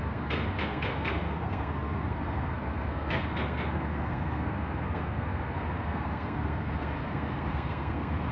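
Mobile crane's engine running steadily while it holds a load aloft. Quick runs of short knocks come about half a second in and again about three and a half seconds in.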